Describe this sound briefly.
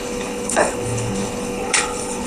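Wooden rolling pin knocking and clicking against a rolling board while a dough wrapper is rolled out: scattered sharp clicks at irregular intervals over a faint steady hum.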